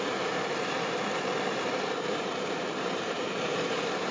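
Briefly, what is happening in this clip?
Handheld gas torch flame hissing steadily while heating a steel fuel tank seam for lead-free soldering.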